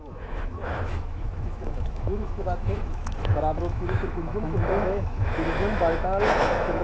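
Diesel engines of a tracked excavator and backhoe loaders running at work on rockfall across a mountain road: a steady low rumble, with people's voices over it.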